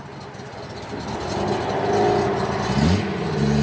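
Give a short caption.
Classic Datsun S30 Z-car's engine and exhaust pulling away at low speed, getting louder.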